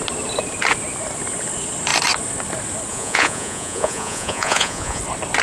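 Camera shutters clicking, one or a few at a time about every second, the loudest about four and a half seconds in. A steady high insect buzz runs underneath.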